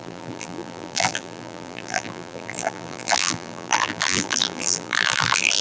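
Typing on a computer keyboard: a few scattered keystrokes, then a quicker run of keystrokes from about three seconds in.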